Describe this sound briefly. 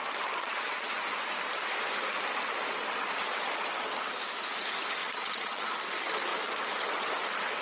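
Miniature train riding along 7¼-inch gauge track: a steady rattle and rumble of wheels on the rails, with scattered clicks over the rail joints.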